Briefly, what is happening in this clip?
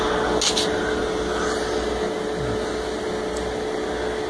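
Steady faint electrical hum.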